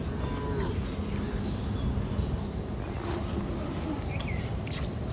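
Steady, high-pitched chorus of insects, crickets or cicadas, droning without a break.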